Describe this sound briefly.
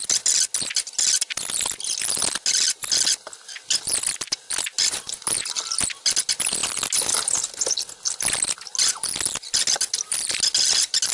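Stylus scratching across a graphics tablet in quick, short strokes.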